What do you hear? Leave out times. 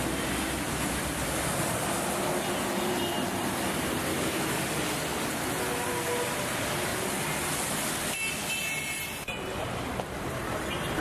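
Busy city street traffic on a wet road.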